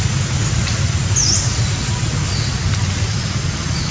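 Outdoor background: a steady low rumble, with a short high bird chirp about one and a half seconds in and two fainter chirps later.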